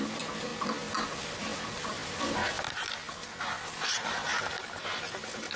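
A pair of eclectus parrots in courtship, the male putting his beak to the female's face: soft beak clicks and quiet, gurgling vocal sounds, with a short louder flurry a little before halfway and another about two-thirds through.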